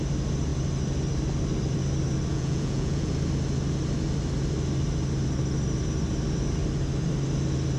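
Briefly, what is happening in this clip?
Helicopter in flight: a steady low rotor and engine drone with a thin high whine above it, unchanging throughout.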